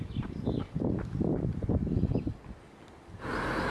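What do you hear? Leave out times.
Outdoor street ambience.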